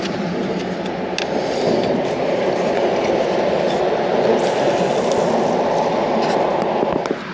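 Steady rumble of a train crossing a tall steel truss bridge, cutting off fairly suddenly near the end, with a few faint clicks over it.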